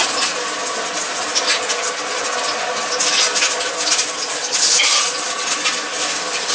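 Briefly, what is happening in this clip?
Shrimp and chive pancakes frying in oil in a cast-iron skillet: a steady sizzle and crackle of hot oil, with louder spatters now and then.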